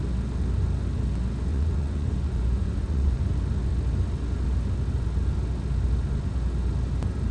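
Steady flight-deck noise of a Boeing 737NG descending on approach: an even low rumble with a fainter hiss above it.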